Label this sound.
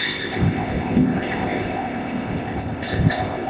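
train wheels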